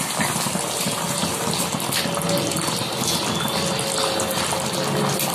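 Curry gravy simmering in a pan on a gas flame: soft, steady bubbling with scattered small pops.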